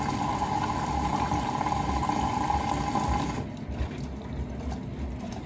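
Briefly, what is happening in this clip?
Bosch front-loading washing machine taking in water.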